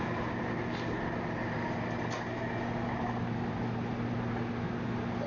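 Electric light rail train running along the track: a steady noise with a low hum. A short higher steady tone comes in near the end.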